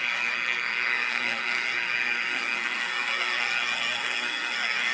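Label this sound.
TIG welder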